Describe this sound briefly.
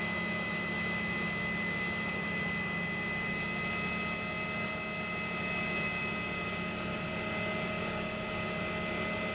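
Motors and propellers of a small aircraft heard from on board in flight, running steadily with a constant high whine over a low hum.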